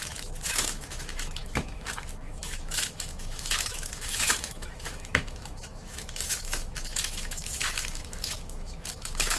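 Foil trading-card pack wrappers being torn open and crinkled by hand, an irregular run of crackles and rips.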